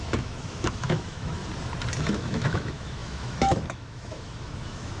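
Assorted household goods (plastic containers, metal pans and kitchenware) being shifted by hand in a bin: a string of knocks and clinks, the loudest about three and a half seconds in, over a steady low rumble.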